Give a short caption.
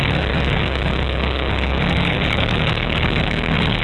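Kawasaki Teryx4 800 side-by-side's V-twin engine running steadily while the vehicle drives along a dirt road, heard from inside the open cab over a steady noisy rush.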